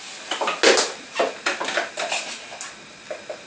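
Clicks and knocks of a metal teaspoon and a tub of baking powder being handled: one sharp knock about half a second in, a few lighter knocks, then a run of quick light taps near the end.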